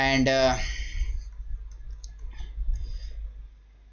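A man's voice holds a short drawn-out sound at the start, then a few faint scattered clicks follow over a low steady hum.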